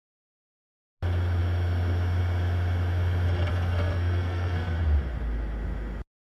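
Dead silence, then a steady low mechanical hum with a hiss over it that starts abruptly about one and a half seconds in. The hum drops in pitch a second before it cuts off suddenly near the end.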